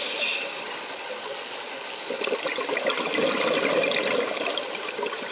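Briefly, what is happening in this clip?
A scuba diver breathing through a regulator underwater.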